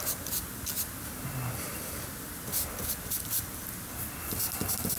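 A paintbrush dabbing and stroking thick paint onto the painting surface, in short faint scratchy strokes with a quieter pause around the middle.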